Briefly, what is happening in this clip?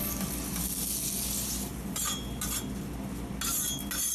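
Steel knives scraping and slicing against a trompo of roasting marinated pork. A high sizzling hiss comes first.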